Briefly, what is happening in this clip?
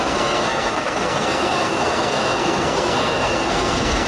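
Amtrak Auto Train's locomotive horn sounding a multi-note chord for the grade crossing, in blasts with a brief break.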